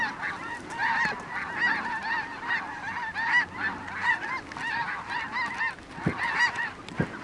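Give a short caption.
Large flock of snow geese calling overhead.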